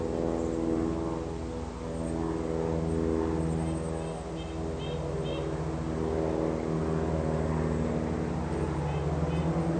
My house is about 2½ miles from Paine Field, where Paul Allen's Flying Heritage & Combat Armor Museum is headquartered. On weekends during the summer, we are frequently treated(?) to flyovers of some of his vintage WWII fighter planes; sometimes 3 or 4 of them together in formation. They fly circles over us, until they run out of gas and return to the field. They are loud.
Major elements:
* World War Two-era prop airplanes (I missed the little red jet earlier)
* Oystershell windchimes
* Distant leaf blowers
* Birds
* Delivery vans